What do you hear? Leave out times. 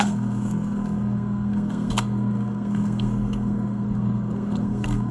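Small knife cutting through a ruffed grouse carcass on a plastic cutting board, giving a few sharp crunching clicks as the blade goes through bone and cartilage to take off the back, over a steady low hum.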